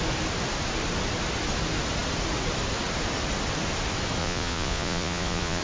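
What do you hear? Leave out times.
Steady white noise: an even, unbroken hiss across all pitches that does not change.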